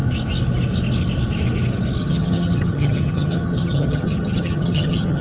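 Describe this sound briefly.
Small birds chirping in quick trills again and again, over a steady low hum.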